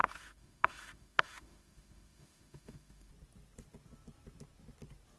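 Stylus strokes on a drawing tablet: three sharp taps in the first second and a half, then faint scratchy ticks as the pen moves.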